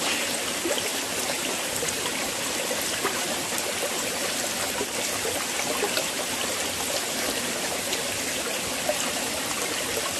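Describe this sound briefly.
Small mountain stream running steadily over rocks, a continuous trickling and babbling, with a few faint clicks here and there.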